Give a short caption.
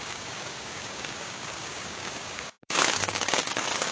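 Heavy rain falling steadily.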